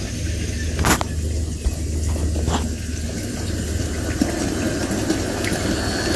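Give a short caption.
G-scale garden-railway train, a diesel locomotive pulling boxcars, rolling along brass track.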